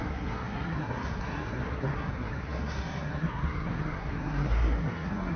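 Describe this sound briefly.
Steady city traffic and road noise heard from the open top deck of a moving double-decker tour bus.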